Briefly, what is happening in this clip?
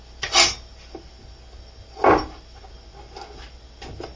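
Cleaver chopping garlic cloves on a cutting board. A couple of single knocks come first.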